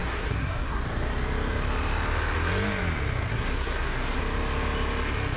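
KTM 390 Adventure's single-cylinder engine running at low speed, with one brief rev that rises and falls in pitch about two and a half seconds in.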